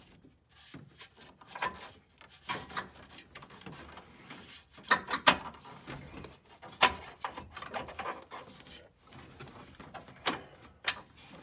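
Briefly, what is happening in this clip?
Hands working transmission-cooler hoses and their adapter fitting into place through a tight gap behind a car's front grille: irregular rubbing, clicks and knocks.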